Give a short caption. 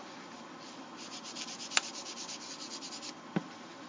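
Foam pad of an ink blending tool rubbed over cardstock in quick, even scratchy strokes, sponging ink onto the paper.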